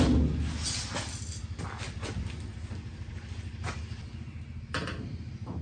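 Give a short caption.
Handling an LG top-load washer's metal cabinet.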